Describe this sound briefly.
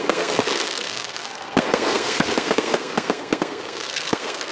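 Fireworks display.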